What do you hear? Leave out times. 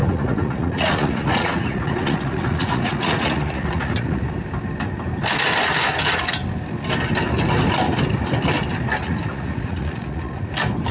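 Komatsu crawler excavator's diesel engine running under working load, with frequent clanks and rattles as the bucket scrapes and spreads loose soil and the machine creeps forward on its tracks.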